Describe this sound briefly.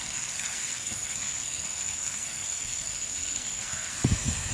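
A stream of water pouring steadily onto spiny amaranth greens in a metal basin as they are washed.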